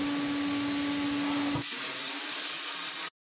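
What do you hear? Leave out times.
CNC plasma torch cutting a steel tube.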